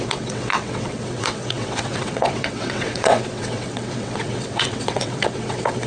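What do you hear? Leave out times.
Small rubber toy tires being worked onto plastic wheel rims by hand: scattered light clicks and rubbing of the rubber and plastic parts.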